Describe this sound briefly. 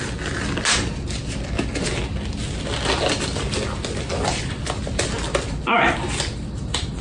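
Thin disposable gloves rustling and crinkling as they are worked onto the hands.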